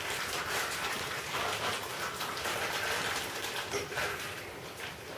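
Plastic bag crinkling and rustling in the hands while soft homemade ice cream is squeezed and scraped out of it with a spoon.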